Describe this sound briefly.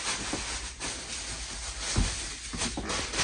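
Bubble wrap rustling and crinkling as it is handled and pushed in between two upholstered rocker recliners.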